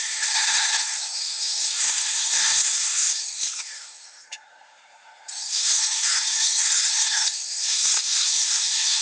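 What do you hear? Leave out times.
Angle grinder cutting through the steel shell of a rotary air-conditioning compressor: a high whine whose pitch sags and wavers as the disc bites into the metal. It breaks off briefly a few times.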